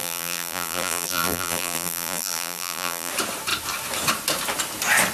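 Irregular clicks, taps and scraping of stiff electrical cable being pushed and worked into a cut-in electrical box through its wire-retaining tabs, a tight and fiddly fit.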